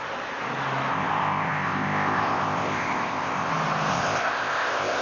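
Steady hum of a motor vehicle engine running nearby, over the broad noise of passing traffic. The hum shifts in pitch about two and a half seconds in.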